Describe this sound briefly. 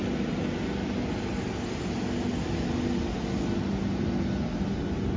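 Sydney double-deck electric train standing at the platform, its onboard equipment humming steadily with several low tones.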